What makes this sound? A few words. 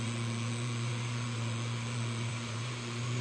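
motor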